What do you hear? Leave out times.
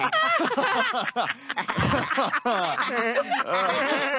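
Several voices laughing together.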